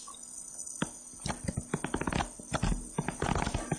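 Stylus tapping and scratching on a tablet screen while writing by hand: a quiet start, then uneven clusters of quick sharp clicks from about one and a half seconds in.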